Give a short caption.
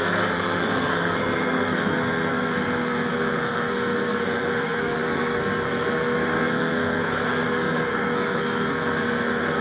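Rotax 582 two-stroke twin engine of a Buckeye powered parachute running at a steady throttle.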